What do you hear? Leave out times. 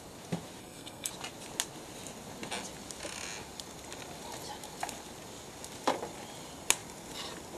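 Wood fire crackling in a small metal stove: a handful of sharp pops and snaps over a faint steady hiss.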